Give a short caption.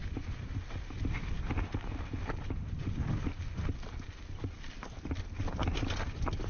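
Mountain bike descending fast over loose volcanic rock and gravel: tyres crunching over stones and the bike rattling with a constant run of small irregular knocks, over a steady low rumble of wind on the microphone.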